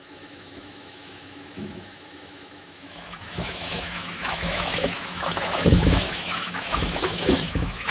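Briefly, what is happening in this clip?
Tap water running into a stainless steel bowl of cat's ear leaves, with a hand swishing and splashing the leaves as they are rinsed.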